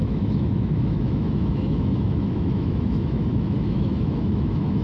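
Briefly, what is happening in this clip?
Cabin noise inside a Boeing 737-800 on approach to landing: a loud, steady low rumble of its CFM56 engines and the air rushing past the fuselage.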